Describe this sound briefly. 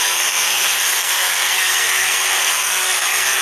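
Bosch GBH 2000 rotary hammer drill with a carbide chisel bit running as it chips out the mortar around a damaged brick.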